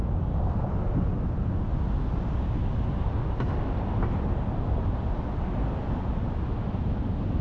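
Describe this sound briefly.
Steady wind noise on the microphone mixed with tyre and road noise from a moving car: a loud, even rush weighted to the low end.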